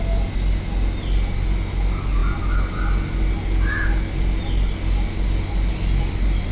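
A low hum that pulses about three or four times a second, with a few faint bird calls over it.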